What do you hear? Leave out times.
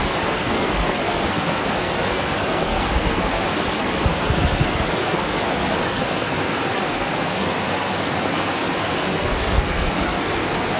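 Steady rushing of a rocky forest stream and small cascade, an even hiss of moving water.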